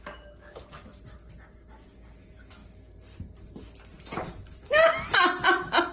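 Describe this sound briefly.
A Labrador puppy scuffling and rustling about on a tile floor.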